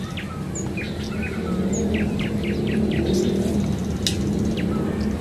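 Birds chirping in short, scattered falling notes over a steady low hum, with a brief splash about four seconds in as a hooked patin catfish thrashes at the water's surface.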